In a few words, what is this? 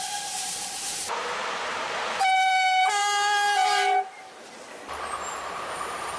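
train horn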